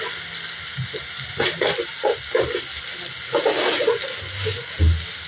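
Onion, tomato and spice masala frying gently in a wok, heard faintly as scattered small pops and spatters, with a few soft knocks.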